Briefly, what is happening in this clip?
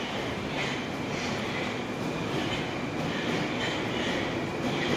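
Moscow Metro train pulling into an open-air station, growing steadily louder as it nears, with a few sharp clacks of the wheels over rail joints early on. As it runs alongside the platform, a high-pitched whine sits over the rumble of the wheels.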